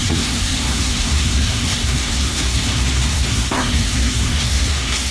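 Pieces of roast searing in a frying pan on a gas stove: a steady sizzle, with a low steady hum underneath.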